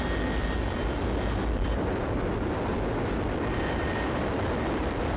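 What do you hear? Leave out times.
Steady, loud engine noise of a military transport aircraft in flight, heard inside its cabin.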